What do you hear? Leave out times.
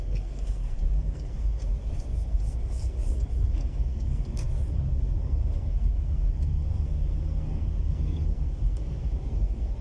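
Low, steady rumble of a car's engine and tyres on a wet road, heard from inside the cabin, with scattered faint clicks and rattles.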